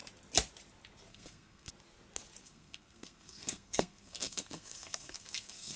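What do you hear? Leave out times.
Utility knife slicing packing tape and cardboard on a TV's shipping box, with scraping and rustling in short runs and scattered sharp clicks and knocks from handling the box.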